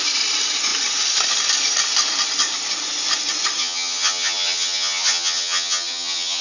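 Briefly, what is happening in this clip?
A battery-powered Tomy Plarail toy train's small electric motor and gears whirring as it runs along plastic track, with many small rattling clicks.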